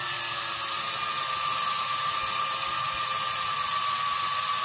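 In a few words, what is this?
power drill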